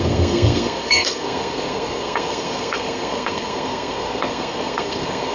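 Electric oven control keypad beeping as its buttons are pressed to set the bake temperature: one louder beep with a click about half a second in, then five short beeps spaced roughly half a second to a second apart as the temperature is stepped up.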